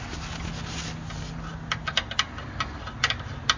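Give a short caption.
Oil drain plug being unscrewed by hand from a truck's oil pan.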